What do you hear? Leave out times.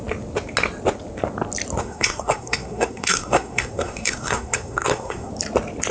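Chewing and biting of kimchi fried rice close to the microphone: a rapid run of wet mouth clicks and smacks.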